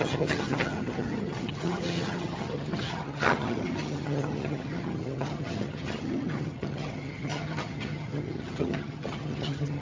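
Low, indistinct murmuring voices in an enclosed stone chamber, with a brief knock about three and a half seconds in.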